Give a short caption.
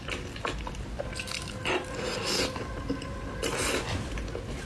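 Close-miked eating sounds: biting and chewing pieces of spicy pork in chili oil, with many sharp mouth clicks.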